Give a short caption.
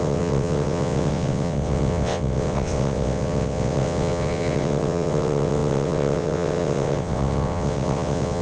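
A 283 small-block Chevy V8 in an S10 pickup, heard from inside the cab while driving.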